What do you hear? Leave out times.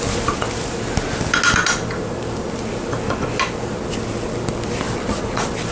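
Allen wrench working steel socket head cap screws as they are tightened down to clamp a machinist vise to its mounting plate. Scattered sharp metallic clinks and ticks of the key against the screw heads and steel.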